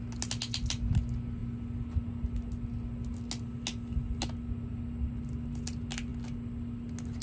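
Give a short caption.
A knife cutting and picking at tape and plastic wrap on a clear plastic cup: scattered sharp clicks and crinkles.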